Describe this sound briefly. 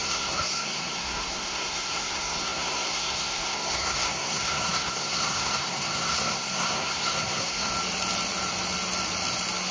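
Hand-held die grinder running steadily, its single-cut burr cutting lightly into the aluminium bowl of a Toyota 2JZ-VVTi cylinder head port: a quick rough-out pass in hand porting.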